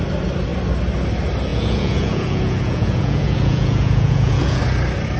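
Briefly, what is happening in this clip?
Honda scooter engine running at low speed with street traffic around it, a steady low rumble.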